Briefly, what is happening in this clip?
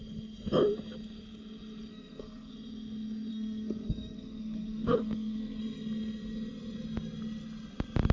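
A boat's engine and propeller heard underwater.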